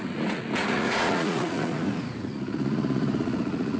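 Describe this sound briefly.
Honda VTR1000 Firestorm's 90-degree V-twin engine running loud and being revved in repeated short blips.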